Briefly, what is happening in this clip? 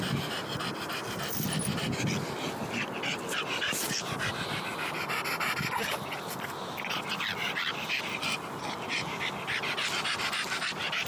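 Staffordshire bull terrier panting in quick, short breaths as it plays with a stick.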